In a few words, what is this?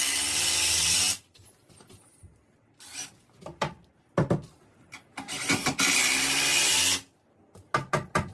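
cordless drill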